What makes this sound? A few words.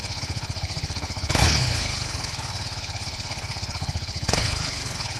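motorcycle engine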